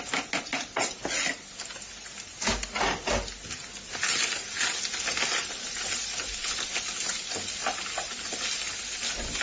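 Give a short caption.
Onions tipped into browned minced meat sizzling in a frying pan while a utensil stirs and taps against the pan.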